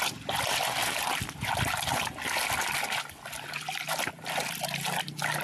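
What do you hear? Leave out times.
Muddy water splashing and sloshing in a plastic tub as a hand swishes and shakes a plastic toy truck through it, in quick irregular splashes.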